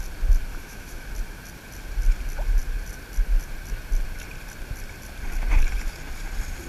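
Wind buffeting the camera microphone in uneven gusts over moving river water. About six seconds in, a louder splash as a landing net is pushed into the water around a brown trout.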